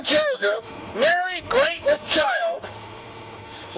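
A street preacher's voice shouting in loud, drawn-out phrases that rise and fall in pitch. It breaks off about three seconds in, leaving a low steady hum underneath.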